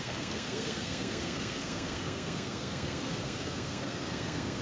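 Steady rush of ocean surf, with wind rumbling on the microphone.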